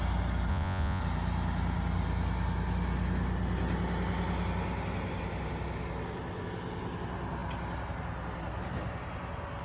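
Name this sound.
truck engine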